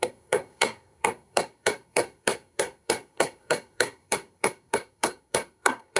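Small hammer tapping a brad through a wooden trim strip into a pine board, an even run of strikes at about three a second.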